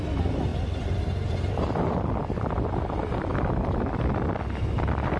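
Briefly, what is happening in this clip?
Wind buffeting the microphone while riding a motorized two-wheeler along a road, a heavy steady rumble over the bike's running and road noise.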